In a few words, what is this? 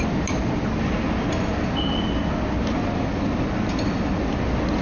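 cutlery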